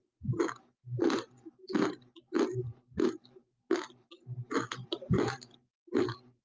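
Close-miked chewing of a crunchy white slate (nakumatt), a short sharp crunch about every two-thirds of a second.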